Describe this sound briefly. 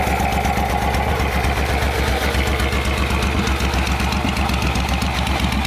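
Suzuki Boulevard VL1500's 1462 cc V-twin idling steadily, with an even low pulse, soon after a start on a cold morning.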